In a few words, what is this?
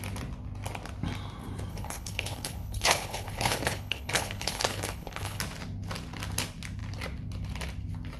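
handling noise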